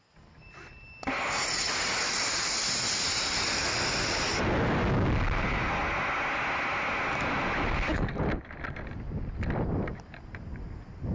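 Solid-fuel model rocket motor lighting about a second in and burning with a loud hissing rush for about three seconds before cutting off sharply. Heavy, gusting wind rumble on the microphone follows as the rocket coasts and falls.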